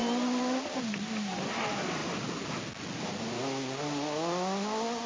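Renault Clio Maxi Kit Car's naturally aspirated four-cylinder rally engine at high revs, its pitch climbing, dropping away about half a second in, then climbing steadily again as the car accelerates hard. The sound cuts off suddenly near the end.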